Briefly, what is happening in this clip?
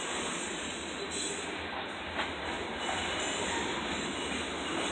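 Covered hopper cars of a freight train rolling past, their steel wheels making a steady running noise on the rails.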